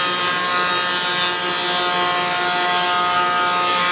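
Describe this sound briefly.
Powermatic thickness planer and its dust collector running.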